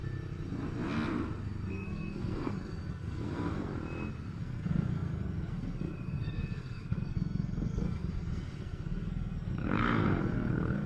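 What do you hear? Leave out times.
Small motorcycle's engine running while under way, its revs rising and falling.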